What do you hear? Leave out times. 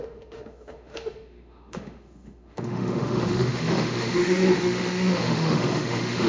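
A few light clicks and knocks.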